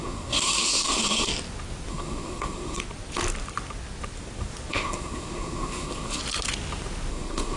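Hands handling a yellow plastic Kinder Surprise capsule and its contents: a brief rustle about half a second in, then a sharp click as the capsule halves come apart, the loudest sound. Lighter plastic clicks follow, and a short crinkle of the folded paper leaflet near the end.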